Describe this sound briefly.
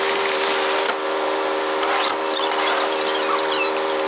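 A steady mechanical hum of several low tones, with a few faint clicks.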